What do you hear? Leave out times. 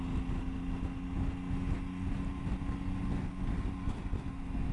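Triumph Tiger 800 XCA's three-cylinder engine running at a steady cruise, with wind buffeting the microphone.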